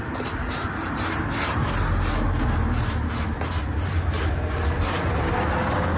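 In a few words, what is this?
paintbrush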